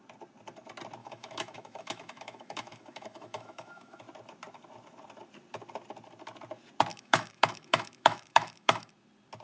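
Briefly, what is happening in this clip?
Continuous typing on a mechanical keyboard fitted with silent 'peach' switches, giving soft, muffled keystrokes.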